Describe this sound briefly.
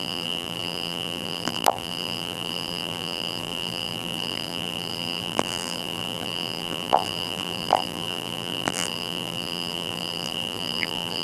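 Crickets chirping in the background.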